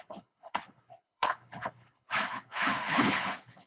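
Hands pulling apart a rotisserie chicken in its plastic tray: a few short, irregular rustles and crinkles, then one longer rustle in the second half.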